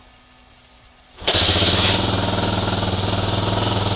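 Hawk 250 dual-sport motorcycle's single-cylinder four-stroke engine catching on a kick about a second in, then running steadily for about three and a half seconds before cutting out abruptly at the end. A cold start in below-freezing weather, catching on the fifth kick.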